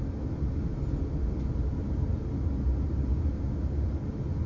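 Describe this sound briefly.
Passenger train running along the track, heard from inside the carriage.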